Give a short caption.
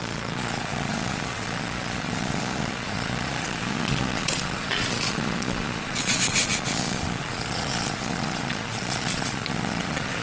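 Lilac lynx point Balinese kitten purring close to the microphone: a steady low rumble that swells and eases with each breath in and out.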